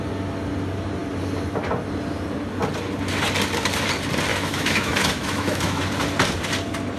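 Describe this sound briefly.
Doosan tracked excavator's diesel engine running steadily while its bucket tears apart a wood-framed house, with repeated cracking of breaking timber and crashes of falling debris.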